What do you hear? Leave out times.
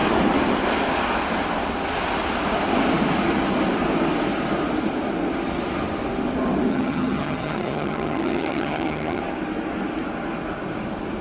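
Boeing 787-9 Dreamliner's GEnx-1B turbofan engines on the landing rollout just after touchdown.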